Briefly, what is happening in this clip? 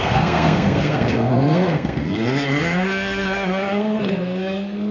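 Rally car engines at full throttle, accelerating hard through the gears: the pitch climbs and drops back at each upshift.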